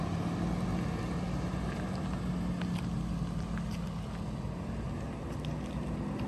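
Heavy-duty pickup truck's engine running with a steady low hum as it pulls away, with a sharp click right at the start.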